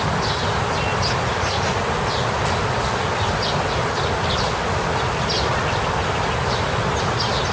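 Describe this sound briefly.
Steady rain falling on a garden: an even hiss with many scattered small ticks of single drops, over a low rumble.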